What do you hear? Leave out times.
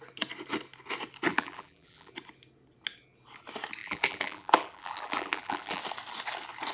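Upper Deck Ice hockey card box and its foil packs being torn open and crinkled by hand.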